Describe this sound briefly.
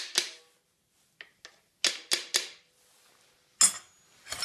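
Hammer tapping a metal drift to drive a new bearing down into a tractor's fan shaft housing.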